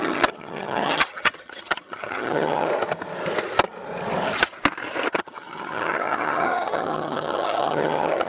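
Skateboard wheels rolling on a concrete skatepark surface, the rolling noise swelling and fading as the skater pushes and rides, broken by sharp clacks of the board striking the concrete, several of them in quick succession midway.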